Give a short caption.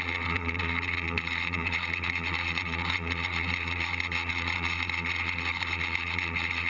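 Tricopter's electric motors and propellers buzzing steadily in flight, heard close from the camera on the craft itself.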